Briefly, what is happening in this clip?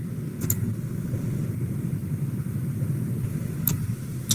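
A steady low rumble of background noise that grows slightly louder.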